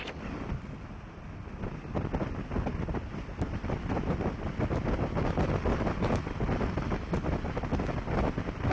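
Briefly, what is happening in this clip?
Heavy wind buffeting the microphone of a helmet-mounted camera on a moving bicycle, a dense, fluttering rush.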